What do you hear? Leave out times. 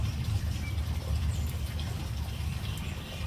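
Outdoor ambience.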